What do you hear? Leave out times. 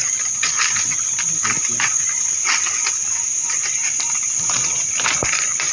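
Steady high-pitched drone of forest insects, with scattered snaps and crunches of twigs and leaf litter as someone pushes through undergrowth.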